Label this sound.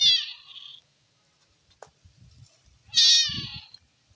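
cat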